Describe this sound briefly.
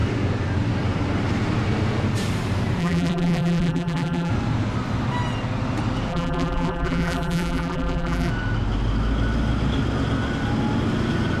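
Hitachi EX1900-6 mining excavator's diesel engine running steadily under load.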